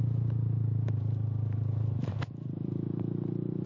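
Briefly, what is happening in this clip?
Suzuki Gixxer motorcycle engine running through a Yoshimura aftermarket exhaust while being ridden. The exhaust note holds steady in stretches and several times drops away and picks up again as the throttle changes, with occasional clicks.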